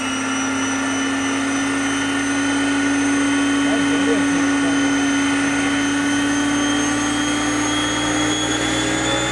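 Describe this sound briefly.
Align T-Rex 700E electric RC helicopter spooling up.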